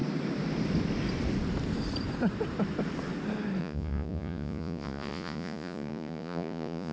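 Surf breaking and washing up a sandy beach in a steady rush, with wind buffeting the microphone.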